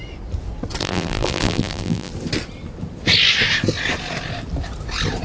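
Alarmed cheetah cubs hissing and spitting, with a louder hiss a little past the middle, among a few sharp clicks and knocks.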